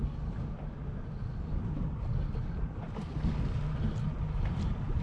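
Boat engine running steadily as a low rumble, with wind buffeting the microphone.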